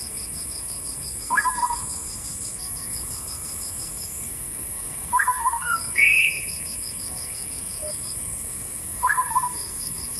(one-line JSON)
{"title": "Hualong Ln., 埔里鎮桃米里 - Bird calls", "date": "2016-05-04 08:07:00", "description": "Bird sounds, Dogs barking\nZoom H2n MS+XY", "latitude": "23.93", "longitude": "120.90", "timezone": "Asia/Taipei"}